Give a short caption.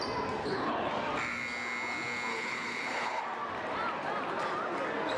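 Crowd noise in a gymnasium, with chatter and shouts throughout.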